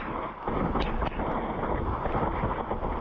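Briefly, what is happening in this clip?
Mountain bike riding down a muddy downhill singletrack: steady wind rush on the camera microphone and tyre noise on wet dirt.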